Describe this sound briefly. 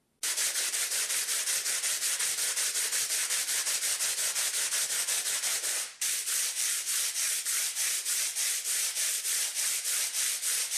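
A small chip of Okudo suita natural whetstone ground flat by hand into a finger stone: rapid back-and-forth rasping strokes on 120-grit sandpaper. After a quieter stretch.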